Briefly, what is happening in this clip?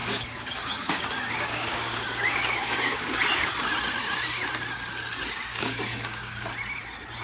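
Radio-controlled cars racing on a dirt track: their motors whine, rising and falling in pitch again and again, over a steady hiss.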